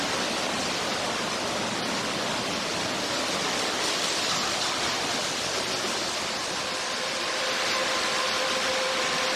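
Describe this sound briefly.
Belanger InstaKleen automatic car wash running: a steady rush of water spray and spinning wash brushes working over a car.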